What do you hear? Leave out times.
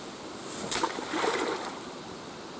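Wooden pole being worked through grass and shallow lake water: a few sharp knocks.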